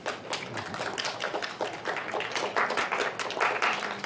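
Scattered applause from a lecture-hall audience: a dense, irregular run of claps.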